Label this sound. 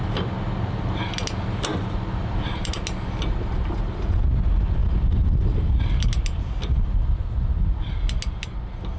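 chain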